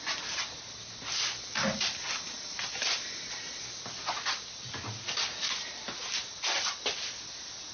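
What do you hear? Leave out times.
Cordless drill spinning a non-wire abrasive brush inside an aluminum wheel's hub bore, scuffing off corrosion, with a steady high whine.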